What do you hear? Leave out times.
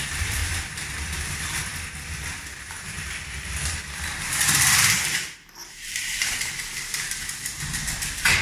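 Lego 12-volt toy train running on plastic track, its wheels rattling along the rails with a mechanical whirr.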